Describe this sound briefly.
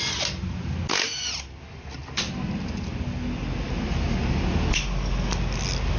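Metal clinks and clatter of scooter engine and CVT parts being handled and worked with hand tools, a few sharp knocks standing out over a low steady shop background.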